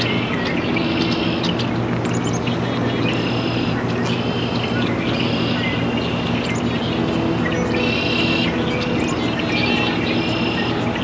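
Small birds chirping and calling over and over, short high calls in quick clusters, over a steady low hum.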